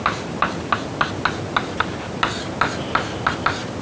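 Chalk tapping and scratching on a chalkboard as symbols are written: a quick, irregular run of faint clicks, about three or four a second.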